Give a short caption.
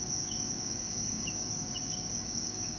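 Insects trilling in one continuous high-pitched drone, with a few faint short chirps scattered over it.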